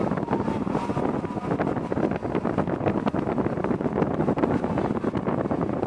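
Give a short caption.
Wind buffeting the microphone with a steady rush of waves breaking and washing along a cargo ship's hull in rough sea.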